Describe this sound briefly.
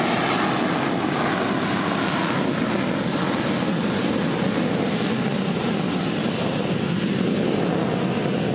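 Boeing 727's three Pratt & Whitney JT8D turbofans at takeoff power as the jet rolls and climbs out: loud, dense jet noise with a whine that slides steadily down in pitch as the plane passes, the sound growing deeper.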